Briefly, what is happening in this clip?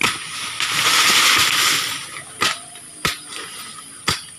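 A hand tool chopping into soil and tree roots while a small tree is dug out, with about eight sharp, irregularly spaced strikes.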